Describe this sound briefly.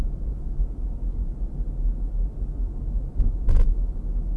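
Car driving, heard from inside the cabin through a dashcam: a steady low rumble of engine and road noise.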